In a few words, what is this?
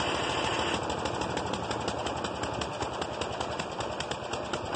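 lawn mower engine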